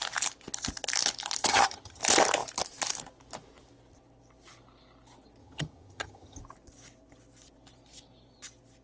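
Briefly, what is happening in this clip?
Trading card pack wrappers being torn open and crinkled by hand, in three bursts.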